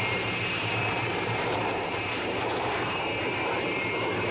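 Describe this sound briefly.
Aermacchi MB-339 jet trainer's turbojet running, a steady high whine over a low rumble.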